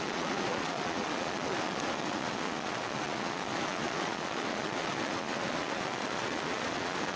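Steady rushing of a muddy river in full flood, swollen by heavy rain upstream.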